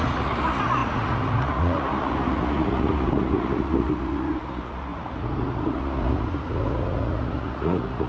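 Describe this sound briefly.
Road traffic: cars and motorcycles passing one after another, engines running and accelerating.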